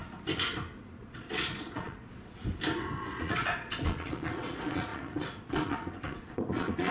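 Metal tools and parts clinking and knocking as they are handled: irregular sharp clanks with a short ring, several close together near the end.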